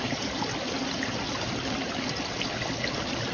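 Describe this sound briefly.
Mountain valley stream flowing steadily over rocks, a continuous rush of running water that sounds like beads rolling.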